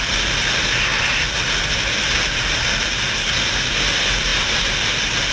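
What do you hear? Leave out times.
Motorcycle accelerating hard.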